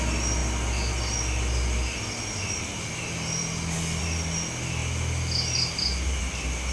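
Insects, crickets by the sound of it, chirping in short pulses that repeat evenly over and over. Beneath them runs a low rumble that eases off for a few seconds in the middle.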